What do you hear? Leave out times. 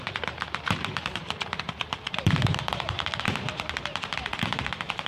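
Ground-level fireworks barrage: an unbroken, rapid string of firecracker bangs.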